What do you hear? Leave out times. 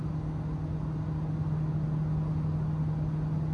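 2023 Toyota Vios's four-cylinder engine running under load with road noise, a steady low drone.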